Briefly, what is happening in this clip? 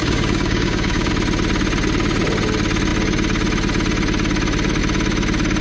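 Freshly overhauled Mahindra Supro turbodiesel engine running.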